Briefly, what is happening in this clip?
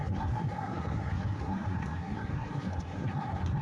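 Car cabin noise while driving: a steady low rumble of road and engine, with a faint steady hum above it.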